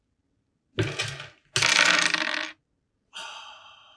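Two breathy bursts, a short sharp breath and then a longer, louder exhale, are followed about three seconds in by a small metallic chime that rings and slowly fades.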